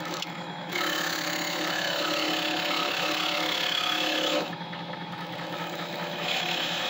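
Benchtop wood lathe running with a steady motor hum while a hand tool cuts a small wooden ring blank, a hiss of cutting from about a second in to past the middle and again near the end.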